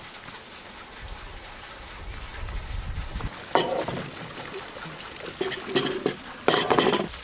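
A low rumble, then a sudden clatter about three and a half seconds in as a large metal serving tray of kebabs is set down on a wooden table, with more short handling noises near the end.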